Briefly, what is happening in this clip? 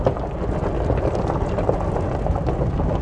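Tyre and road noise of a camouflaged Lamborghini Urus test car driving over rough test-track surfaces, with scattered knocks and crunches.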